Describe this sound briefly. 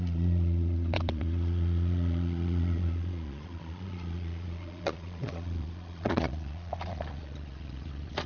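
A side-by-side utility vehicle's engine running.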